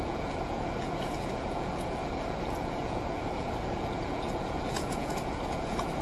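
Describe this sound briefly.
Steady hum and rush of car cabin noise: the engine idling with the air conditioning fan running.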